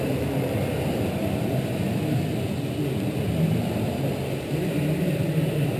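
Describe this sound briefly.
Hobbyzone Champ RC plane's small electric motor and propeller running, muffled, with a pitch that wavers up and down.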